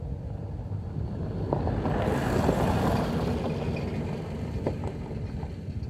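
Wind buffeting the microphone as an unsteady low rumble, swelling into a stronger, hissier gust about two seconds in that eases off a couple of seconds later.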